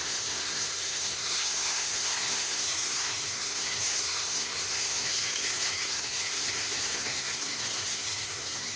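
Water sizzling and bubbling after being poured into a hot kadai of spiced taro stolons and prawns, a steady hiss that eases slightly near the end.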